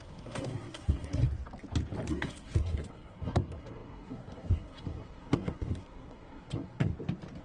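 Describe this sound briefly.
Water slapping against the hull of a small drifting boat, an uneven run of low thumps, with wind buffeting the microphone and scattered sharp knocks and clicks.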